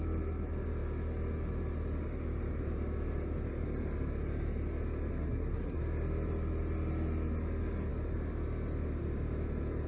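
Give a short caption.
Can-Am Outlander 570 ATV's Rotax V-twin engine running steadily under way.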